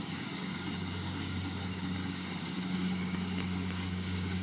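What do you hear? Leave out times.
Small rice combine harvester running as it cuts and threshes rice.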